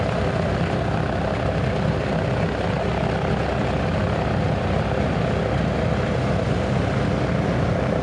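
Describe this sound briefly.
Boeing B-29 Superfortress's Wright R-3350 eighteen-cylinder radial engines running steadily just after start-up, their propellers turning. The sound is a loud, even engine drone throughout.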